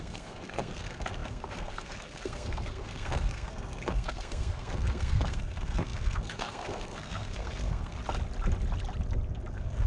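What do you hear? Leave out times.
Kayak moving on open water.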